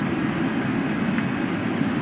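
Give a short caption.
Airliner cabin noise heard from a window seat on approach.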